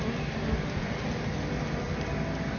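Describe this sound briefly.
Feral honey bee colony buzzing inside a hollowed-out tree limb: a steady, dense hum.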